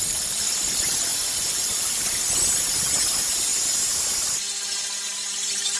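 A 5160 steel knife blade ground against the running belt of a belt grinder, a steady high grinding hiss, for about four and a half seconds. Then the blade is lifted off and the grinder runs unloaded with a steady motor hum.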